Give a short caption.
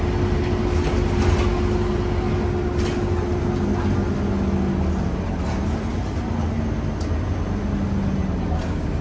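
Scania OmniCity bus under way, heard from a seat inside: the engine drone rises and falls in pitch as the bus pulls and changes gear.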